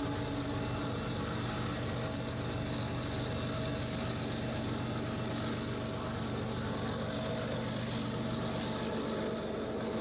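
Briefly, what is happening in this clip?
Freight train of tank cars rolling past with wheels clicking over the rail joints.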